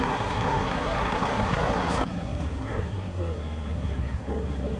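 Vehicle engines running: a loud, steady engine noise that cuts off abruptly about two seconds in, then a lower, quieter engine hum as a side-by-side UTV drives up toward the truck's loading ramp.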